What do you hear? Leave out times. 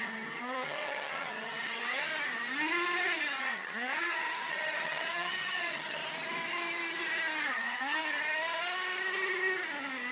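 Radio-controlled truck's motor revving up and down over and over as it slides and spins on snow, a buzzing note whose pitch keeps rising and falling with the throttle.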